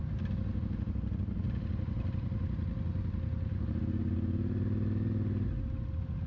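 ATV engine running under load on a muddy trail, revving up and easing back down about two-thirds of the way through.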